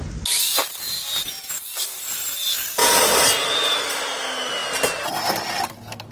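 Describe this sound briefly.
Hands working a metal-cutting miter chop saw: sharp clicks and knocks of its clamps and miter table and the rubbing of metal parts, in short bursts separated by edits.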